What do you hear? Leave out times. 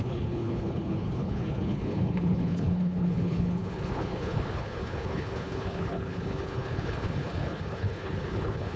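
Cabin noise of a Boeing 717 taxiing after landing: a steady rumble from its rear-mounted Rolls-Royce BR715 engines and the rolling gear.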